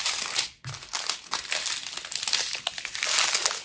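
Thin plastic crinkling and rustling as small sealed bags of diamond-painting drills are handled and pushed into a plastic bag, with many fine crackles; it stops for a moment about half a second in.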